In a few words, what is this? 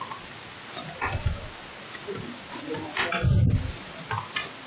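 keyboard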